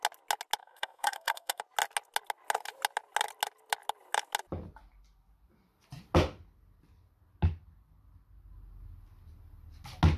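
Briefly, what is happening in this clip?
Partly filled plastic water bottles being flipped and landing on a wooden board in cap-on-bottom stacking attempts, with sharp knocks.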